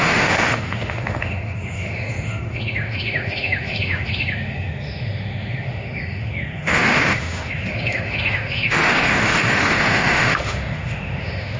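Garden hose spray hissing in three bursts: one lasting over a second at the start, a short one about halfway through, and one of nearly two seconds later on. In the gaps, quieter short falling chirps repeat several times a second.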